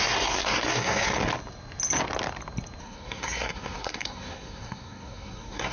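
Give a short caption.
Costume jewelry being handled.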